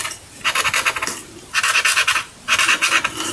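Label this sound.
pen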